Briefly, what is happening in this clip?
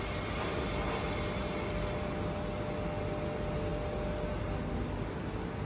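A Tangara double-deck electric train standing at an underground platform with its doors open, its onboard equipment humming steadily with one held tone.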